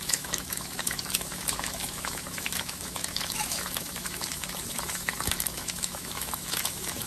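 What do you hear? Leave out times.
Pork skin pellets deep-frying in hot oil, a dense, steady crackle and sizzle as they puff up into rinds.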